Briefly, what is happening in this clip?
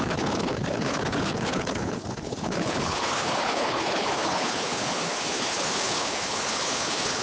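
Freefall wind rushing over a skydiver's camera microphone, a steady loud hiss.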